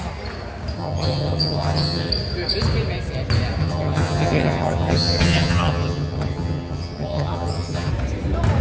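A basketball being dribbled on a hardwood gym floor, repeated bounces, with voices of players and spectators in the background.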